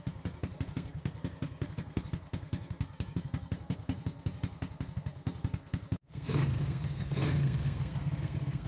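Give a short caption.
Modified Honda EX5 Dream single-cylinder four-stroke engine with a 56 mm spec build and aftermarket exhaust, idling with a fast, even exhaust beat.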